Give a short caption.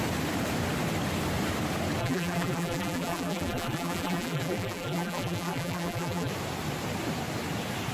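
Small shallow woodland stream running over stones.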